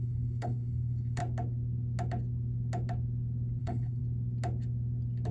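Small push button on a Goodman 9-speed furnace's Emerson control board being pressed over and over, about once every three-quarters of a second, each press a sharp click, mostly a quick pair, as the display menu is stepped back to idle. A low steady hum runs underneath.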